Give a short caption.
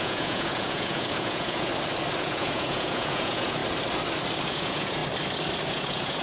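Ex-BR Class 26 diesel locomotive's Sulzer six-cylinder engine running steadily under power in a tunnel.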